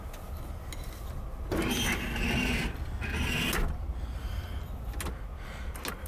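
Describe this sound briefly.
Upper berth of an Amtrak Superliner roomette being pulled down by hand.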